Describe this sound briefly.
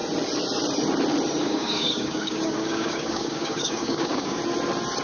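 Car engine humming steadily with road noise while driving, heard from inside the cabin.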